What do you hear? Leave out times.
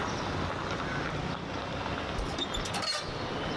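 Diesel tractor engine running steadily.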